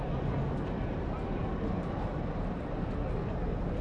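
Busy city street ambience: a steady low rumble of traffic with passers-by talking.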